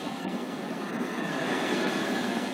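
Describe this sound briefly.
Belgian SNCB double-deck passenger coaches rolling past at close range: a steady rolling noise of wheels on rail.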